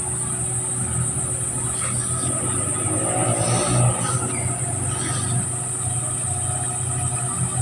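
A small motorboat's engine droning steadily out on the lake, a low hum, with a continuous high-pitched buzz of insects.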